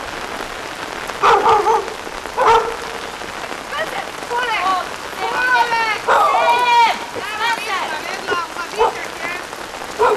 Maribor, city park - night, rain, ubrella, dogs, shouts, walking
Maribor, Slovenia, May 2015